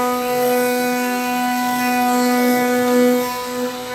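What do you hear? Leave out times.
CNC router spindle running at a steady high speed, giving a steady whine with a light hiss as the bit routes a groove in a wooden door panel.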